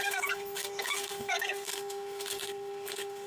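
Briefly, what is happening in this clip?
Plastic bag of shredded cheese crinkling in short bursts as the cheese is shaken and spread over the dish, mixed with high, wavering squeaky chirps. A steady low hum runs underneath.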